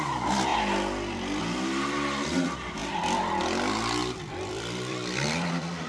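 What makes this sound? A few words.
quad bike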